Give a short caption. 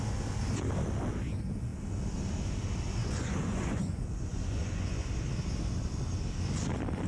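Sport motorcycle engine pulling hard at speed under heavy wind noise.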